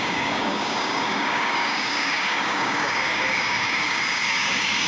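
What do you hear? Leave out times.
Jet noise from BAE Hawk Mk 65 jet trainers, each powered by a Rolls-Royce Turbomeca Adour turbofan, flying an aerobatic display. It is a steady, loud rush with a high whine held through it.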